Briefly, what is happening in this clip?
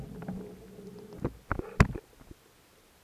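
Underwater sound during a spearfishing dive: a steady low hum with scattered clicks.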